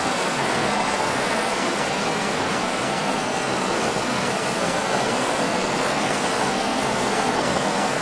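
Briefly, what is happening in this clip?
Breaking ocean surf, heard as a steady, even rush of noise.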